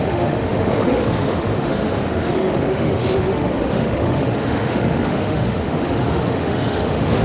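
Steady rumbling background noise of a large indoor shopping-mall concourse, with a few faint taps.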